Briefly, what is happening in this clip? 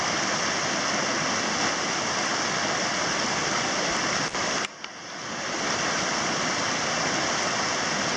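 Rushing mountain torrent.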